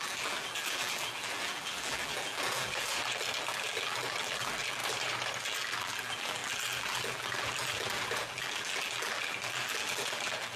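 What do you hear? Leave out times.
LEGO Great Ball Contraption modules running: a dense, continuous clatter of small plastic balls rattling through lifts, ramps and wheels, over a steady low hum of the motors driving them.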